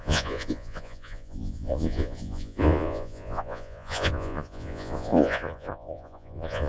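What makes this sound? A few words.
water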